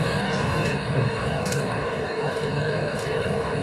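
Steady machinery hum of a tanker ship's engines, a low drone with a few faint clicks over it.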